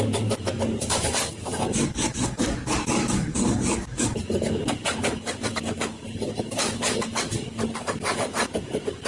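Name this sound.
pencil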